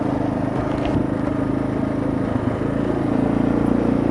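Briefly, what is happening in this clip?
Kawasaki KLR 650's single-cylinder four-stroke engine running steadily while the motorcycle rides along a dirt track, its pitch shifting a few times as the throttle changes.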